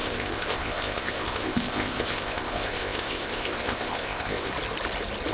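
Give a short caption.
Shallow brook babbling steadily over a bed of stones and around boulders, a continuous even rush of water.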